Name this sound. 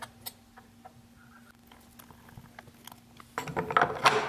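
router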